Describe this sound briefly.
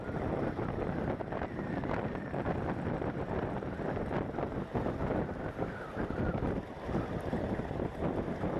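Onboard sound of a Yamaha Wildstar V-twin cruiser riding at road speed: steady wind noise buffeting the microphone over the running engine.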